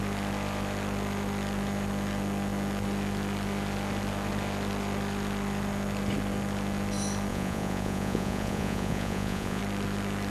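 Steady electrical mains hum, a low buzz with several overtones, with a brief high chirp a little past the middle and two small clicks near the end.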